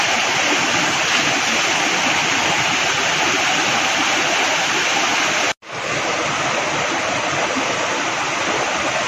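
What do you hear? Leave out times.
Steady rushing of a shallow, rocky stream, an even water hiss with no speech.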